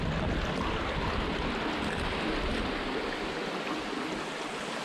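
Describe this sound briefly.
Small rocky mountain stream babbling steadily.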